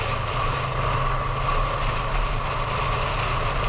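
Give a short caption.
Motorcycle engine running steadily while riding, mixed with an even rush of wind noise.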